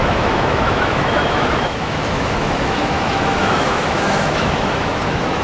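Steady running of boat engines on the water, mixed with water and wind noise, dipping slightly about one and a half seconds in.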